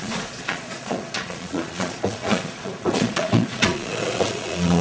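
Chairs shifting and feet shuffling on a wooden floor as people stand up from a table: a run of irregular small knocks, creaks and clicks with light rustling between them.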